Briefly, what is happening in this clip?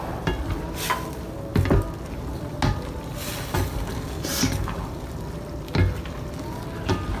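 Wooden spatula stirring and scraping wet fried noodles around a stainless steel wok as the sauce simmers and sizzles.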